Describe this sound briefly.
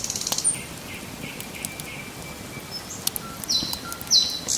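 Birds singing: short whistled notes scattered through.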